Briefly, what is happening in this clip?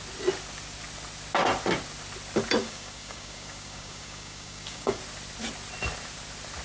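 Kitchen clatter: a plate, pot and utensils being handled and set down on a counter, a handful of separate knocks and clinks with quiet gaps between them.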